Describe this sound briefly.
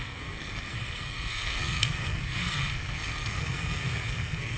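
Wind buffeting the microphone of a camera mounted on a 470 sailing dinghy that is heeled over under sail, with water rushing and splashing along the hull in uneven surges.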